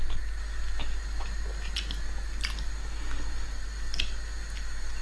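A person chewing a mouthful of homemade beef-and-pork meatball, with scattered small clicks and squishes from the mouth.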